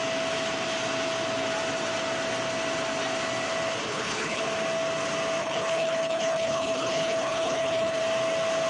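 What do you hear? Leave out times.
Cupola furnace's air-blast blower running on blast: a loud, steady whine over a rushing hiss of air.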